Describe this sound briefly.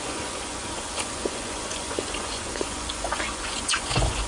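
A person chewing and biting braised pork spare ribs and rice, eaten by hand, with frequent short, sharp mouth clicks.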